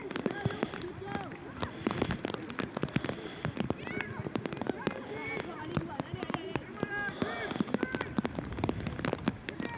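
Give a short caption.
Several young rugby players' voices shouting and calling out over one another on the pitch, with frequent sharp clicks and taps scattered throughout.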